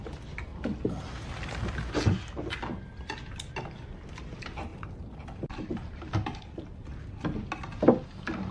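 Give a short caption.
Mealtime clatter: dishes, cups and spoons knocking and clinking at irregular moments, with a low murmur of voices underneath.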